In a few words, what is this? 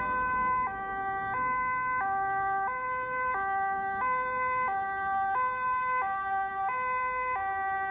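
siren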